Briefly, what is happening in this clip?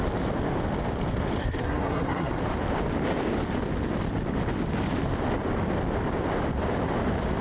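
Wind buffeting the GoPro Hero 3 microphone on a fast downhill mountain-bike descent, mixed with the Bergamont BigAir 6.1's tyres rumbling over dirt and loose gravel.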